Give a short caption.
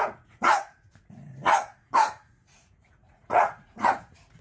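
Small dogs barking as they play: short, sharp barks in quick runs, with a few short lulls between.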